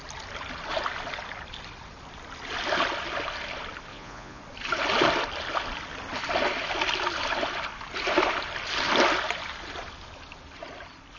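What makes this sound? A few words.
water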